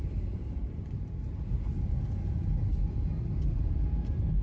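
Low, steady rumble of a car's road and engine noise heard from inside the cabin while driving.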